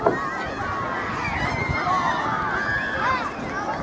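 Several high-pitched voices shouting and calling over one another, with no clear words, over a low rumble of outdoor noise on the microphone.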